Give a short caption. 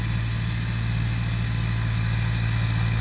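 New Holland tractor's diesel engine running steadily while pulling a cultivator through dry soil, a constant low drone.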